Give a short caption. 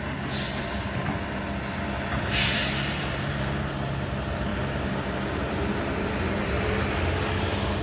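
Bobcat E85 compact excavator's diesel engine running steadily under load while it digs a footing trench.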